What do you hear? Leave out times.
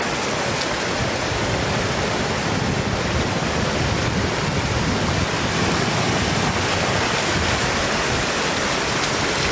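Shallow floodwater rushing steadily over a road and its edge, a continuous wash of running water.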